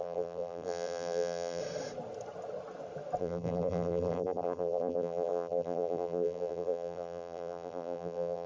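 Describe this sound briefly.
Scuba diver's regulator breathing heard underwater.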